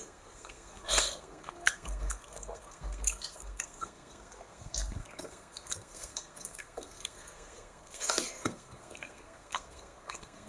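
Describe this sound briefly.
Close-miked chewing and eating noises of people eating rice and fish curry by hand: wet lip smacks, mouth clicks and chewing, irregular and frequent.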